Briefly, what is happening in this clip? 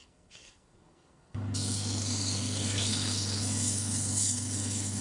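Small lathe running with a steady motor hum while sandpaper rubs against a spinning wooden tool handle, a dry hissing scrape.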